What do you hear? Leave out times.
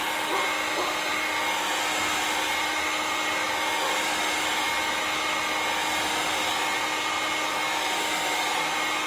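Gamma electric heat gun running steadily: a constant rush of blown air with a faint steady whine. It is heating a thin PVC sheet until it goes very limp.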